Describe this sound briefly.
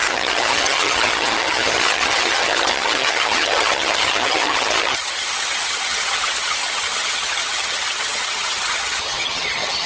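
Mountain stream rushing over rocks, a steady watery hiss.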